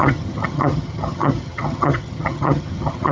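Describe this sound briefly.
Car door locks clicking over and over as they are worked repeatedly, heard from inside the cabin.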